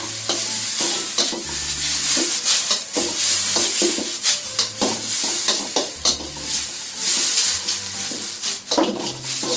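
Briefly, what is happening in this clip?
Rice noodles sizzling in a hot stainless steel wok as a little added water cooks off, with a spatula scraping and clicking against the pan many times as the noodles are stirred and tossed.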